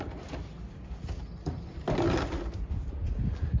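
A plastic sap barrel being handled in a plastic sled, with one loud hollow knock about two seconds in and a smaller knock near the end.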